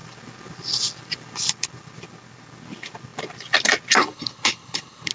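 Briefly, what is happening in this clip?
Mostly near silence, broken by scattered faint clicks and soft rustles as a trading card is handled and fitted into a plastic penny sleeve and rigid top loader.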